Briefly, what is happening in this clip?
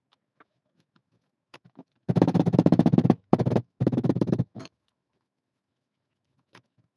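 Handheld rotary tool with a burnishing bit running against a leather wallet's edge to burnish it, its motor whine wavering and dipping in pitch as it is pressed on, in two spells with a short stop between.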